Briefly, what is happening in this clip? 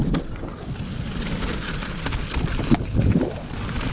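Wind buffeting the GoPro microphone over the low rumble of a mountain bike rolling down a rough trail.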